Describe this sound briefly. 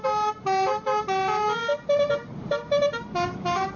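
Multi-tone telolet horn on a Toyota Kijang Innova, driven by a telolet module, playing a fast tune of short stepped horn notes with a few longer held ones.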